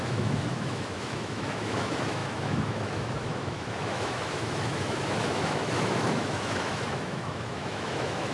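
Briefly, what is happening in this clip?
Rough surf breaking and hissing in an ocean inlet.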